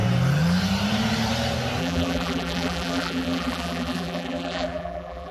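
An off-road vehicle's engine under load: the revs dip, then climb about a second in and hold steady, with tyre and ground noise underneath, fading away near the end.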